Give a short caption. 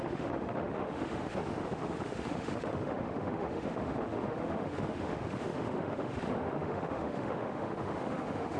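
Strong wind buffeting the microphone of a camera mounted on a small trimaran sailing fast, with water rushing and spraying off the hull.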